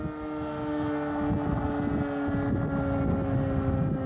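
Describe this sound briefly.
Sentry 15V2T dual-tone outdoor warning siren sounding its two tones, the pitch sliding slowly and steadily downward as it winds down. Strong wind buffets the microphone underneath.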